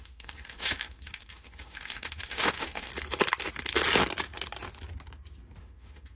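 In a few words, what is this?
card pack wrapper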